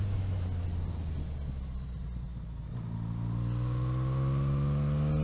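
Motorcycle engine running at low revs, then, about halfway through, the throttle opens and the engine note climbs steadily as the bike accelerates along the road.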